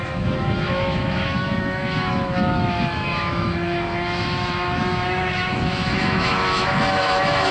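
Engine and propeller of a Hangar 9 P-51 Mustang radio-controlled model plane droning as it flies overhead. The pitch wavers as it banks, and it grows louder toward the end as it comes closer. Wind rumbles on the microphone underneath.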